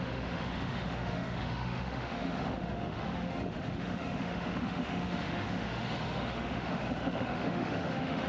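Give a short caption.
Sumitomo SH210 crawler excavator's diesel engine running steadily under load, with the steel tracks clanking and rattling as the machine travels over dirt.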